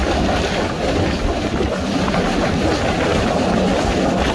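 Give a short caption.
Passenger train running along the track, heard from aboard a carriage: a steady rumble of the wheels on the rails.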